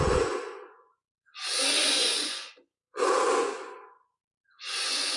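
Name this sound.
breathing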